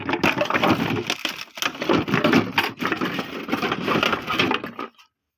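Empty plastic drink bottles crackling and crinkling as hands push and shove them about, a dense run of sharp crackles that cuts off about five seconds in.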